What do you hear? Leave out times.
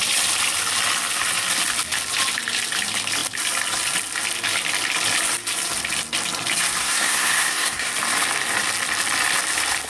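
Whole boiled potatoes deep-frying in hot oil in a karai: a steady, dense sizzle full of fine crackles and spits. It begins as the first potatoes are slipped into the oil.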